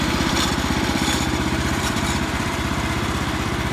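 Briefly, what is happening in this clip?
Norwood LumberMate LM29 portable bandsaw mill running on its gasoline engine, the band blade cutting through a log with a steady whine.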